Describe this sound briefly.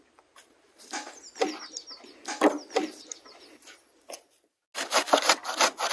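Food being prepared by hand.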